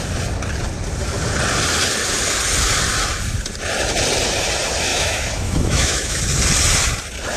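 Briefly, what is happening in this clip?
Wind rushing over a helmet or chest camera's microphone as a skier descends a groomed run at speed, mixed with the hiss and scrape of ski edges on firm, icy snow.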